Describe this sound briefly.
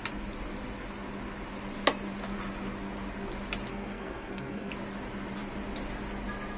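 A metal spoon stirring chunks of chicken through a thick yogurt-and-cream marinade in a bowl: wet squishing.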